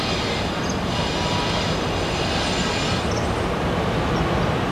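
Steady distant aircraft noise: a low rumble with a high hiss that eases off about three seconds in.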